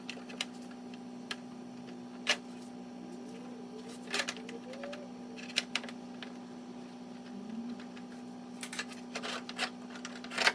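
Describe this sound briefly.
Scattered sharp knocks and clicks.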